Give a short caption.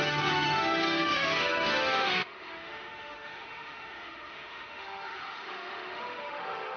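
Church tower bells rung full-circle on ropes, change ringing, the bells striking one after another in repeated rows from highest to lowest.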